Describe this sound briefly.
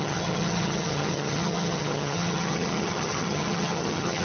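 Twin Garrett TPE331 turboprop engines of a Mitsubishi MU-2 running steadily, heard from inside the cockpit while the aircraft rolls on the ground after landing.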